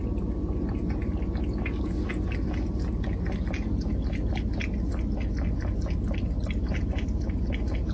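Domestic cat lapping water from a bowl: a fast, even run of soft wet clicks, about three or four a second, over a low steady hum.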